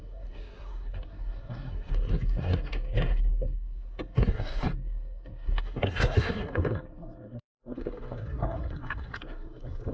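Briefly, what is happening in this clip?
An inflatable boat under way, with a steady low motor rumble and water and wind rushing past.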